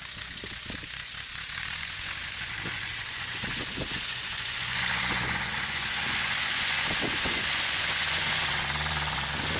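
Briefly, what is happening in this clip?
Ursus C-360 tractor's four-cylinder diesel engine working under load as it pulls a cultivator through wet soil.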